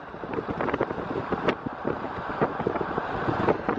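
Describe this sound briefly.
Steady rushing road and wind noise of a vehicle travelling at motorway speed, with scattered clicks and knocks.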